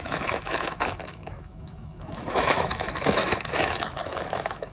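Clear plastic packaging crinkling and rustling as small wrapped items are handled and unwrapped, in two stretches with a short lull about one and a half seconds in.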